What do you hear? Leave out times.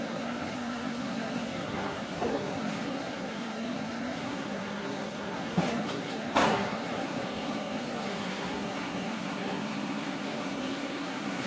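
Steady idling engine hum, with a few sharp clicks and knocks now and then.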